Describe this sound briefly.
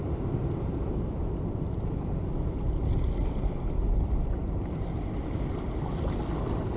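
Sea waves washing in on a rocky shore.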